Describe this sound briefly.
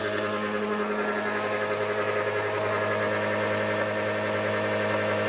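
A Mitsubishi car engine idling steadily, close by with the hood open. Its oil filler cap is off and apple juice is being poured into the engine oil.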